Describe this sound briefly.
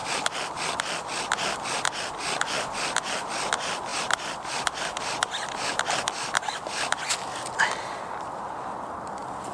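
Bow drill in use: a wooden spindle driven back and forth by a bow, grinding into a wooden hearth board in a steady rubbing rhythm, hot enough to smoke as it builds a coal of char dust.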